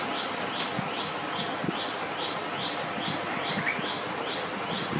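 A bird chirping over and over, short high chirps at an even pace of about three a second.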